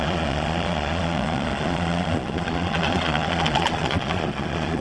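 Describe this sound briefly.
Daewoo Solar 55V midi excavator's diesel engine running steadily under load while the machine travels and turns on its tracks.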